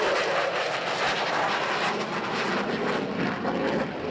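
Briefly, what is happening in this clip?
Polish Air Force F-16C jet fighter's Pratt & Whitney F100 turbofan engine heard from the ground as the jet flies its display, a loud, steady jet roar.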